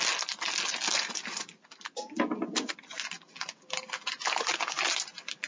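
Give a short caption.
Clear plastic bag of dried chickpeas being handled and twisted: the plastic crinkles and the chickpeas rattle and click against each other in an irregular patter, with a few short pauses.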